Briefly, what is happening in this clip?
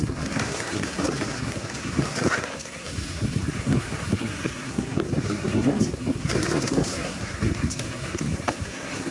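Downhill mountain bike ridden fast down a dirt trail: wind rushing over the action camera's microphone, tyres rumbling over dirt and gravel, and the bike rattling and knocking over bumps.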